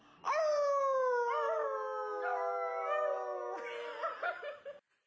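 A man howls one long, slowly falling note and small dogs howl along with him. About four seconds in it breaks up into laughter, and the sound stops about a second later.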